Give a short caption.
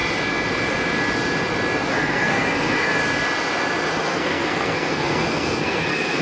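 Jet engines of a Boeing 757 airliner running at taxi power.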